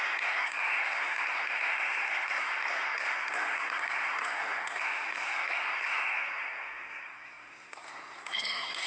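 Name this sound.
applause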